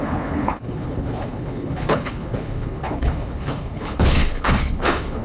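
Footsteps knocking on a hard floor, then a door banging shut with a few quick knocks about four seconds in, the loudest sound.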